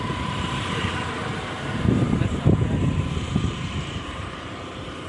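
Motorcycle or scooter being ridden along a road, heard from on board: engine and riding noise as a steady low rumble that swells and eases, with a thin steady whine through the first few seconds.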